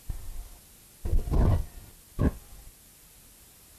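A man's exasperated vocal sounds: three short non-word utterances, the middle one the longest and loudest, voicing frustration at finding a second fault.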